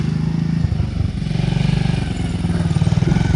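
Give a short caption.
50 cc pit bike engine running as it is ridden around, its pitch rising and falling with the throttle.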